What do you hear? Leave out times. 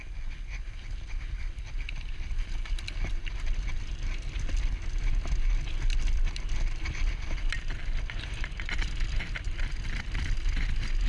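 Mountain bike ridden fast along a dirt forest trail, heard from a chest-mounted camera: a steady low rumble and hiss of tyres on the dirt and air rushing past, with the bike rattling and scattered clicks and knocks over the bumps.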